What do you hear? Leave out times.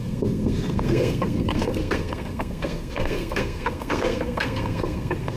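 Handling noise on a wooden roof frame: a string of irregular knocks and clicks as an air hose and a pneumatic nail gun clipped to a harness bump and rattle against the timbers. A steady low rumble lies underneath.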